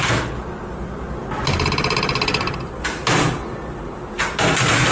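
A dog's paws clattering on a computer keyboard in short bursts, with a rapid rattling run of key presses about two seconds in.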